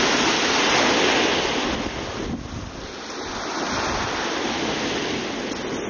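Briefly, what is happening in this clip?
Surf breaking on a shingle beach.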